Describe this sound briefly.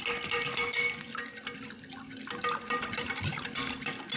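A wire whisk beating a liquid batter of egg yolks, milk and oil by hand in a ceramic bowl: quick, irregular clicks of the wires against the bowl with the liquid sloshing. A steady low hum runs underneath.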